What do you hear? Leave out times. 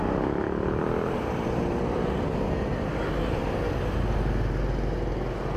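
BMW R1250GS boxer-twin engine under way.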